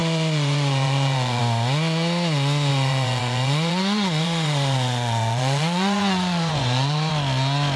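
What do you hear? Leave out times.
Two-stroke chainsaw cutting through large pine logs. The engine pitch rises and falls over and over as the saw is throttled up and bogs down in the cut.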